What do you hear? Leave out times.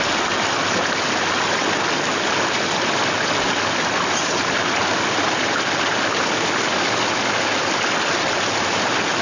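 Creek water rushing and splashing over rocks in a small waterfall, close up and steady throughout.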